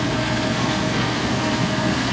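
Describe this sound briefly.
Combine harvester running steadily while harvesting.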